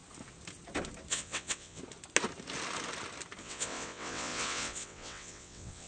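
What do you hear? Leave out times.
Small alder-wood fire crackling in the bottom of a wooden smoker, with sharp irregular pops.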